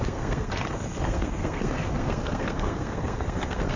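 Steady running noise of the Asarva–Kota Express heard from on board while it moves, with wind buffeting the microphone.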